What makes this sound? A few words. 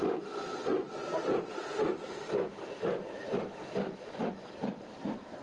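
steam train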